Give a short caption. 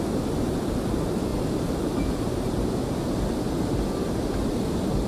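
Steady low rumbling of wind buffeting the microphone on an open boat.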